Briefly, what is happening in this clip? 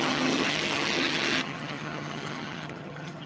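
Steady rushing hiss of wind and rain on a wet street, jumping abruptly up and down in level several times as the footage cuts between short takes.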